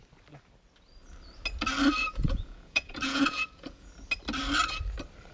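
Old cast-iron hand water pump being worked: three strokes of the handle about a second and a half apart, each a short, loud rasping noise. The pump is not drawing water.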